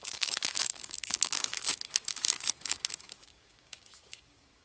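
Foil wrapper of a Pokémon trading-card booster pack crinkling and tearing as it is opened by hand: a rapid run of crackles that dies away about three seconds in.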